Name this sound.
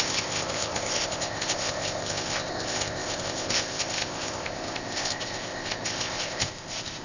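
dog paws on leaves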